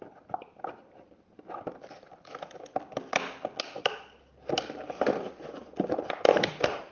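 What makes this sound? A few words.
plastic packaging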